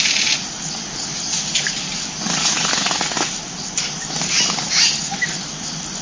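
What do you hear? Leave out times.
Wild forest birds calling around a drinking pool: scattered chirps and short whistles.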